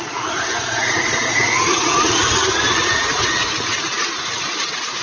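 Stand mixer running, beating butter, cream cheese and powdered sugar into frosting. Its motor whine rises in pitch over the first couple of seconds.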